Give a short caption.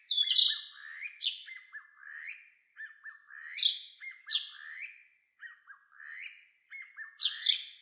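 Birds chirping.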